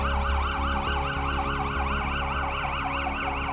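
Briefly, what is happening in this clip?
Emergency-vehicle siren in a fast yelp.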